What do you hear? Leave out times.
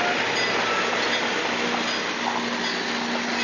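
A PeruRail diesel locomotive and its passenger coaches rolling past at slow speed.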